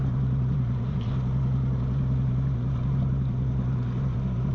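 Bass boat's Yamaha outboard running steadily at cruising speed, a constant low engine drone.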